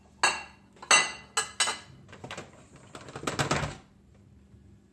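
Clanks, knocks and a scraping clatter as the lid of an electric pressure cooker is handled, twisted open and lifted off. Several separate knocks come in the first two seconds, a denser rattling scrape about three seconds in, then it stops.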